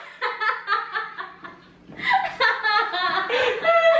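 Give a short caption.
Two women laughing hard together in repeated high-pitched bursts.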